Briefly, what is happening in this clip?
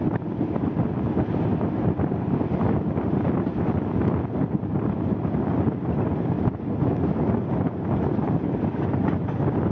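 Rail car T1 515 running along the track, its steady rumble heard from an open window under heavy wind rush on the microphone.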